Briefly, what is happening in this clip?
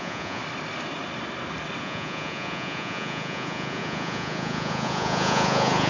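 Road vehicles passing close by, a motorbike among them, each swelling and fading.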